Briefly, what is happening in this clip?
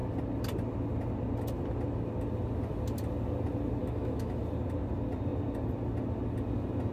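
Diesel engine of heavy clean-up machinery running steadily at a constant speed, a loud unchanging hum, with a few faint clicks.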